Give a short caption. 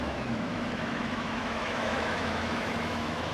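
Electric passenger train passing over a level crossing.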